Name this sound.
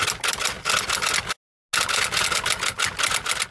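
typewriter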